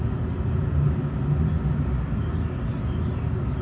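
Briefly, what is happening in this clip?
Steady low background rumble, like distant traffic or room noise, with faint scattered clicks.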